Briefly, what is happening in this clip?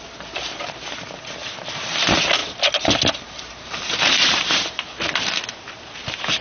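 WowWee robotic crocodile toy working: irregular clicks and knocks from its mechanism, mixed with a few short hissing rasps.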